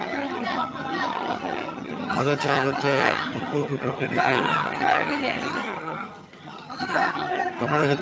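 Speech only: a man speaking Tamil into press microphones in a large room, with a short pause a little after six seconds.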